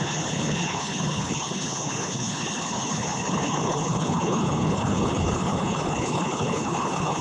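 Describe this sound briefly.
Boeing 737-800's CFM56-7B turbofan engines at taxi power as the airliner taxis close by.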